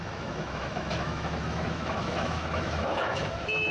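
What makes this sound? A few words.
bulldozer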